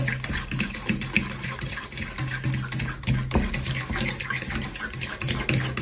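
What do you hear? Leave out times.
A fork beating melted butter and sugar in a stainless steel mixing bowl: rapid, steady scraping and clinking of the tines against the metal through the wet mixture, creaming it together. A faint low hum runs underneath.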